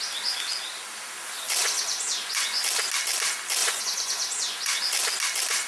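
A basketball smacking sharply again and again, bouncing and hitting the hoop, about a dozen hits starting about two seconds in, with birds chirping in the first second.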